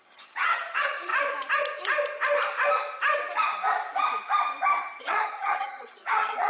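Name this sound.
dog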